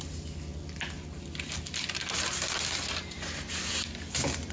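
Wooden rolling pin rolling over dough on parchment paper, the paper crinkling and rustling, with three light knocks spread through. A steady low hum runs underneath.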